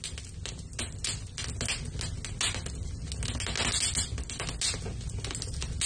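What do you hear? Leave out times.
Fire crackling.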